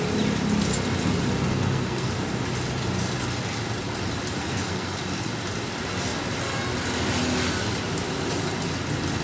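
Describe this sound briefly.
Steady background rumble like vehicle noise, with a few faint light clicks as a saw chain is handled and fitted onto a chainsaw bar.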